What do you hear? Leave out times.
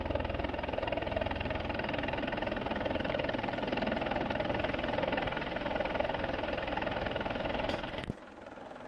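Helicopter flying in low to land, its rotor and engine noise steady and loud with a fast low beat.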